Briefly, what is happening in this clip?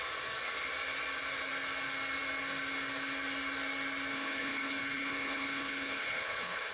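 Dremel rotary tool spinning a Dremelfuge microcentrifuge rotor down inside a stainless steel pot, a steady high-pitched whir.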